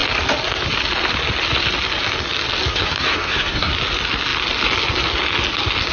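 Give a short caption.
Riding a bicycle along a paved path: a steady crackling hiss of tyres and wind, with gusts rumbling on the microphone and a few sharp clicks.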